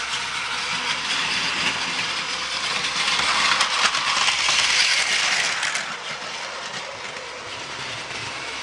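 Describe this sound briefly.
Battery-powered Plarail toy Shinkansen running on plastic track, its small motor and gears whirring and wheels clattering.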